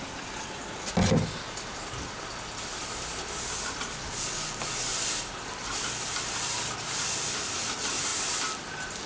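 Cloth rag rubbing boiled linseed oil along a wooden pickaxe handle, a soft hissing rub in several long strokes. Two quick knocks come about a second in.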